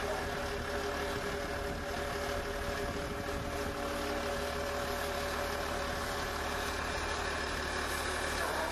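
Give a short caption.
An engine running steadily with a low, even drone, with voices faint underneath.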